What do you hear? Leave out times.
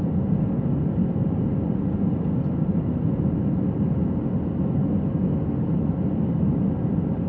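Airbus A321 cabin noise during the climb after takeoff: steady engine and airflow noise heard from a window seat over the wing, with a steady hum near 500 Hz running through it.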